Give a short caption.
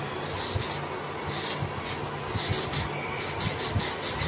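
Marker pen writing on card, its tip scratching in short irregular strokes as the letters are drawn.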